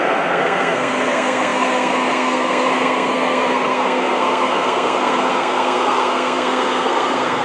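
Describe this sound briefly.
Steady rumble of heavy vehicle noise.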